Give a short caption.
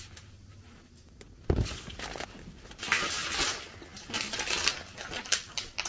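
Plastic grocery packaging crinkling and rustling as it is handled, with several knocks as packages are set down on a kitchen counter.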